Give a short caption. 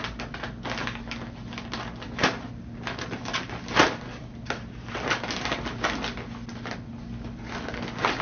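Scissors and hands working open a plastic poly mailer bag: irregular snips with crinkling and rustling of the plastic.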